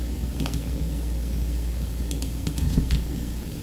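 A few faint, scattered computer clicks from keys or mouse as the display is switched, over a low steady hum.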